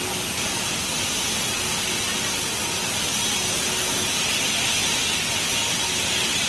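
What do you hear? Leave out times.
Steady, even roar of a ship lift at work, with a faint machine hum: the lift's drive machinery running and water streaming off the underside of the moving steel trough.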